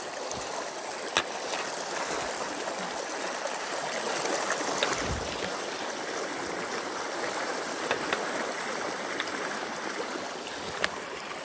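Shallow mountain stream running over rocks: a steady rush of water, a little louder around the middle. A few sharp clicks stand out, the clearest near the start and near the end.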